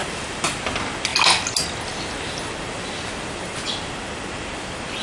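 A few light, irregular clicks and taps from a paintbrush and painting gear being handled on a desk. The loudest tap comes about one and a half seconds in, with one faint one later.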